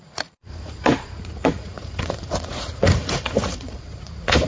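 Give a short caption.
Firewood being chopped by hand with a blade.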